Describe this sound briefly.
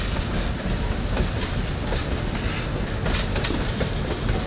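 Passenger train carriages rolling slowly past, their wheels clicking over rail joints with occasional faint wheel squeal.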